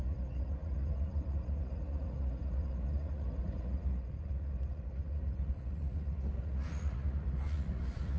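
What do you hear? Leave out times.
Double-stack container freight train rolling past, a steady low rumble of wheels on rail.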